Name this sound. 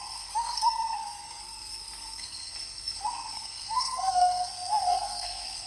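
birds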